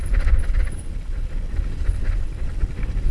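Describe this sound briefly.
Mountain bike descending a rough dirt-and-rock singletrail at speed: wind buffets the microphone and the bike rattles and knocks over roots and stones.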